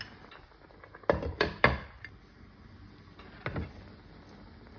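A glass lid knocking against a frying pan: three quick sharp clinks about a second in, then one softer clunk near the end.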